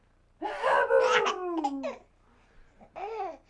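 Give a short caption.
An 8½-month-old baby laughing in two bouts.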